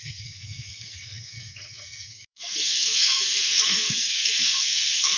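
A short, quiet stretch with a faint low hum, then, after a brief cut about two seconds in, potato and tomato pieces sizzling loudly in hot oil in a metal karai, stirred and scraped with a spatula.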